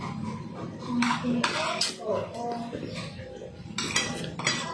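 A spoon clinking against a dish several times while someone eats soup, with sharp clinks about a second in, at two seconds, and three in quick succession near the end.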